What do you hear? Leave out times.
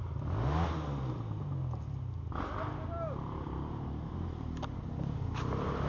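Honda CRF 250F single-cylinder four-stroke dirt bike engine, heard close up from on the bike, revving up and down again and again as it is ridden over a rough trail. Knocks and clatter from the bike over the ground come through.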